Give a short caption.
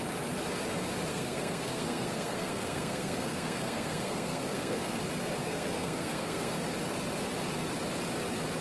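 1925 Gardner 4T5 four-cylinder oil engine running steadily at an even speed, loud and unchanging.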